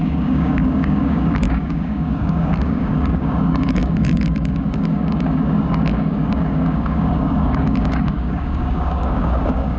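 Heavy wind rumble on a bike-mounted camera's microphone on a road bike coasting downhill at over 30 mph, mixed with tyre noise on the asphalt. Scattered faint clicks sound over it.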